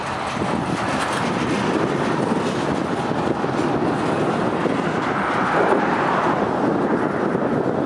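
Freight train cars, a tank car followed by lumber-loaded centerbeam flatcars, rolling past at close range: a steady rumble and rattle of steel wheels on the rails, with a few faint clicks.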